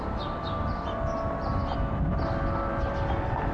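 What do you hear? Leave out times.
Tower bells of a carillon playing a tune: single notes at different pitches struck one after another, each ringing on after the strike, over a low rumble underneath.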